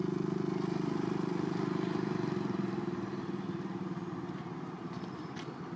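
A motor vehicle's engine running on the road, loudest at the start and fading steadily as it moves away.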